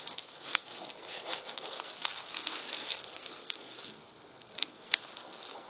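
Irregular crinkling and rustling, broken by a few sharp snaps, the loudest about a second in and about five seconds in.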